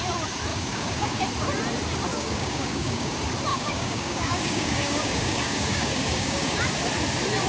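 Steady rush of water pouring from a swimming pool's rock waterfall feature, with the voices of swimmers over it; the rush turns hissier about halfway through.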